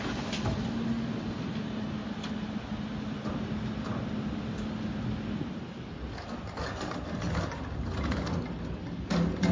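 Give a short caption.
A rear-loader garbage truck's bin lift tipping a large wheeled bin into the hopper, with repeated loud bangs and clatter as the bin is emptied, over the steady hum of the truck's engine and hydraulics.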